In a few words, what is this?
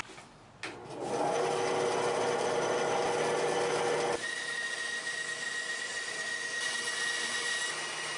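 bandsaw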